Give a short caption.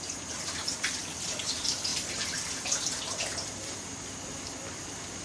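Broth of a chicken and oyster-mushroom curry in a steel pot, bubbling and popping in irregular crackles over a steady low hum.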